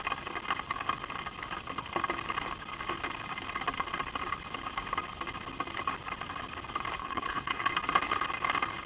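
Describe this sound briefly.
Rain falling on an outdoor nest camera and nest.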